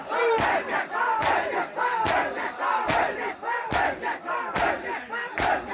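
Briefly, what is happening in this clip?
Matam.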